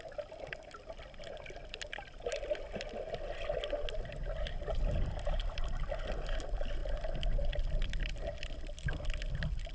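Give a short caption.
Muffled underwater water noise heard through a GoPro's waterproof housing as it moves over a rocky seabed: sloshing and gurgling with scattered sharp clicks. A low rumble grows louder in the later part.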